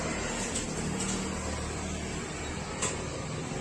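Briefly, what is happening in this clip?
Wet kittens meowing a few times after a bath, short high calls falling in pitch, over a steady low rumble.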